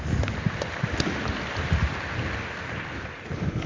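Audience applauding, fairly faint, dying away near the end.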